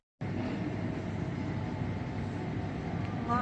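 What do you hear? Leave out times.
Steady background hum of a shop, with faint indistinct voices.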